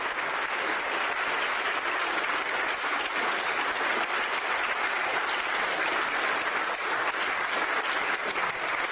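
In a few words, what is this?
audience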